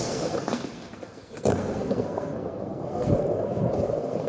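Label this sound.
skateboard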